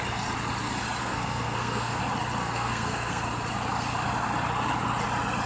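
Asphalt-milling machine running steadily while stripping the old road surface: a low engine hum under a broad rushing noise, getting slowly louder.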